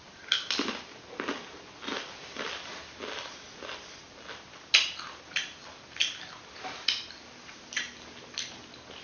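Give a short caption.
Tortilla chip loaded with salsa being bitten and chewed close to the microphone.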